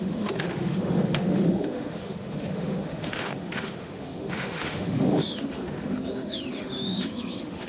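Birds calling: a low cooing pulsing in the background, joined about halfway through by quick, high, chirping notes. A few sharp clicks come in between.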